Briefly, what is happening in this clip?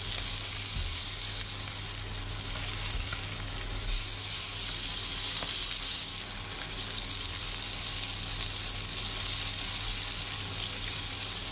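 Marinated porterhouse steaks sizzling steadily as they fry in a non-stick pan, with a steady low hum underneath.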